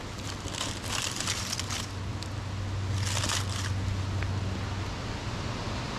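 Dry leaf litter rustling and crackling as a hand digs through it under a rotten log, in a few brief bursts, the loudest about three and a half seconds in. A steady low rumble of wind on the microphone runs underneath.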